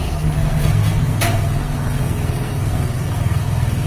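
Food sizzling in pans on a gas stove: a light steady hiss over a steady low hum, with two sharp pops about a second in.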